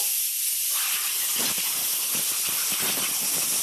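Compressed air hissing loudly and steadily from an air compressor's blow nozzle, switched on abruptly, with irregular lower sounds beneath it from about one and a half seconds in.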